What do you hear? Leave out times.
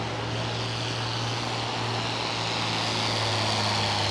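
Turbocharged diesel pulling tractor under full load hauling a weight-transfer sled, engine and turbo whine rising and building.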